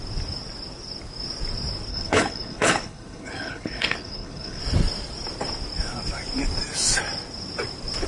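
Two sharp knocks about half a second apart, then a few lighter clunks, as a stainless steel Staintune exhaust muffler is shoved and twisted into its mounting on a Honda VFR 800. Crickets chirp steadily in the background.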